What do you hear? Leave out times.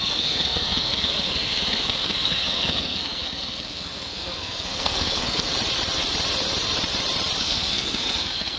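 Homemade belt-driven circular saw ripping sengon (albizia) wood.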